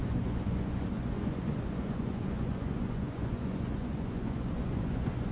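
Aquarium water circulation: a steady, even rush of moving, bubbling water.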